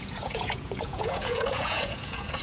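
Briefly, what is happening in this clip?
Water trickling and splashing in a clay pot of rasam, uneven and irregular.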